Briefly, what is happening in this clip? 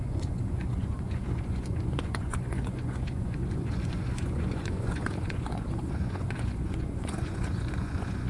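Cats eating from plastic food trays: faint, irregular clicks of chewing over steady low background noise.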